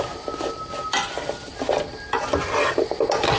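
Halved Brussels sprouts being stirred and tossed with a wooden spatula in a skillet of hot bacon grease and olive oil, over the sizzle of the fat. The spatula knocks and scrapes against the pan a few times, once about half a second in and in a quick cluster near the end.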